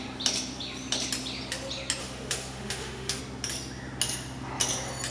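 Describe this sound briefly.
Flameback woodpecker pecking at a coconut palm trunk.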